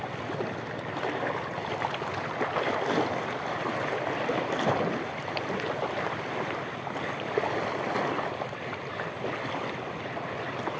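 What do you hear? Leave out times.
Small sea waves lapping and washing over shoreline rocks, swelling and easing, with wind on the microphone.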